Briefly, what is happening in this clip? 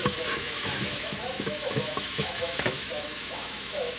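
Chopped onion and garlic sizzling in hot oil in an electric cooker's pot, with a wooden spoon stirring and scraping around the bottom.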